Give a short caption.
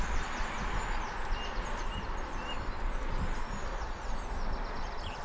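Outdoor ambience of a walk: small birds chirping and singing, over the walker's regular footsteps.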